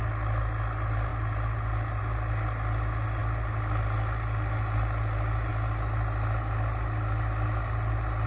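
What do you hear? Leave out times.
Standard 460 DI tractor's diesel engine running steadily while it pulls a seed drill across the field.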